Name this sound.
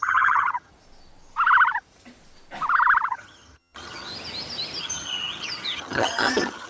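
animal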